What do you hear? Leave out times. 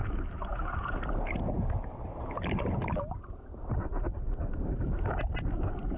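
Underwater sound picked up by an action camera in shallow sea water.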